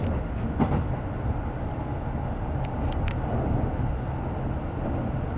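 Running noise inside a Keikyu New 1000 series commuter train car: a steady low rumble of the train running on the rails, with a few sharp clicks scattered through it.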